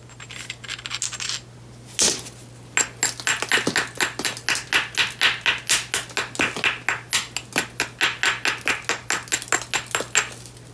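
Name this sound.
hammerstone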